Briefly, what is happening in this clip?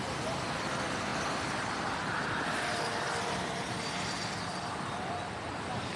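Steady road traffic noise.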